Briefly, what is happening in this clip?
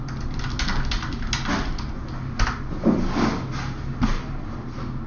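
Typing on a computer keyboard: quick, irregular key clicks, over a low steady hum.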